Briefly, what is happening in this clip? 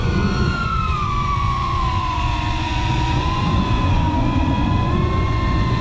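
The motors and propellers of a CineLog35 cinewhoop FPV quadcopter whining in flight.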